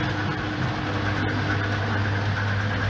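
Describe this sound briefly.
Model Southern Pacific GS-4 steam locomotive and its train running steadily along model railroad track.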